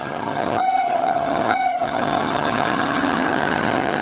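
A triple set of ALn 668 diesel railcars passing close, giving two short horn blasts, the first about a second in and a shorter one just after, over the running of the diesel engines and the wheels on the rails.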